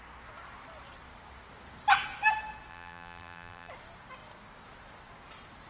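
A dog giving two short barks close together, about two seconds in, over a faint steady outdoor background.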